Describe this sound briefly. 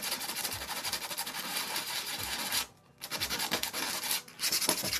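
Hand sanding of a die-cast metal model car body: sandpaper rubbing back and forth over old paint and rust in quick strokes, with a few brief pauses.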